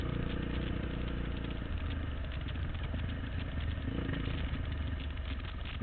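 Dirt bike engine running steadily at low revs, close to idle, with a fine rapid ticking over a low hum.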